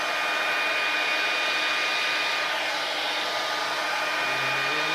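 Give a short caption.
Handheld hair dryer running steadily, a continuous rush of air with a steady whine, blowing across wet acrylic paint on a canvas.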